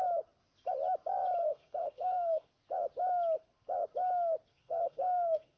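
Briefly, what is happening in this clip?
Spotted dove cooing over and over: low coos in phrases of two or three notes.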